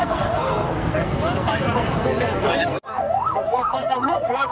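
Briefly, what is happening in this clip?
Police siren wailing rapidly up and down over street noise.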